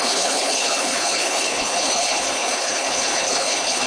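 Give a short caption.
Doosan CNC lathe running with its spindle at about 700 rpm: a steady machine hum and hiss with several steady whining tones. The spindle is slowed to this speed so the grooving tool's tip is not broken while it is touched off on the turning workpiece.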